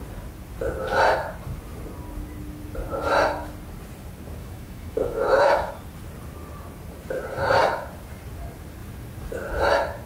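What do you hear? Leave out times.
A man's faint, steady breathing.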